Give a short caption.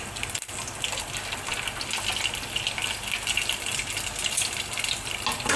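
Meatballs frying in hot oil in a non-stick pan, with a steady sizzle and many small crackles, plus a few sharp clicks of a utensil against the pan as the meatballs are lifted out.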